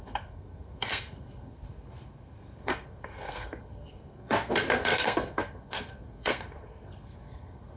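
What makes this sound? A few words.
chess pieces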